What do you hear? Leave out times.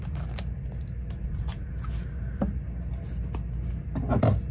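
Scissors cutting paper: a run of faint snips and paper handling.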